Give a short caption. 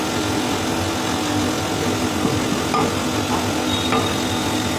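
The motor and pump of a hydraulic press run with a steady hum, and steel die rings knock and clink as they are stacked by hand.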